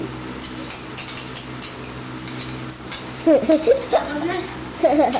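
Forks and spoons clicking and scraping on plastic plates as several people eat noodles, with a few brief voices about three and a half seconds in and again near the end.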